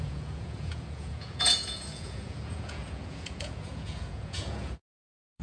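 A single sharp metallic clink with a brief ring about one and a half seconds in, then a few light metal ticks, as a crankshaft is handled in a lathe chuck, over a steady low machine hum. The sound cuts out for about half a second near the end.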